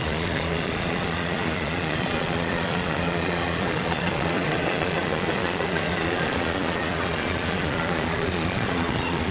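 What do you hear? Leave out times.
Norfolk Southern freight train led by GE C44-9W (Dash 9) diesel locomotives, approaching at speed.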